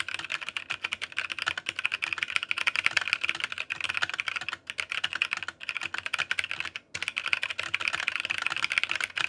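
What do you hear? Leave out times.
Fast, continuous typing on a CFTKB Discipline 65% mechanical keyboard with tactile "Shaving Cream" switches (orange Razer tactile stems in cream housings) and ePBT keycaps.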